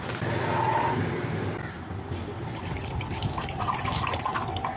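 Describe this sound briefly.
A wooden stick pounding a packet of Oreo biscuits on a stone counter in rapid repeated strikes, crushing the biscuits inside the plastic wrapper.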